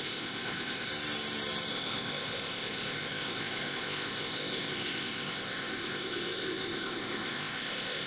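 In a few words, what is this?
wood lathe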